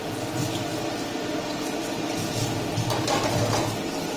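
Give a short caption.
Water and hand-washing sounds at a stainless steel kitchen sink as meat is rinsed under the tap.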